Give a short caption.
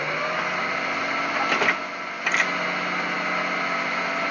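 Dump truck engine running while its hydraulic hoist raises the box to tip a load of dirt; the engine speed steps up and down a few times, with a faint whine rising and falling. A few short knocks are heard along the way.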